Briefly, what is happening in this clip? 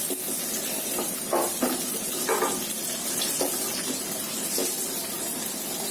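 Potato pieces frying in hot mustard oil in a wok, a steady sizzle, with a few knocks of a spatula against the pan as the pieces are lifted out.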